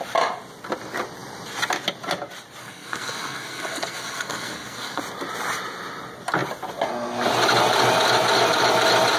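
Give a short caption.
Singer Talent sewing machine stitching fabric.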